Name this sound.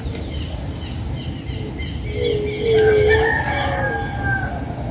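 rooster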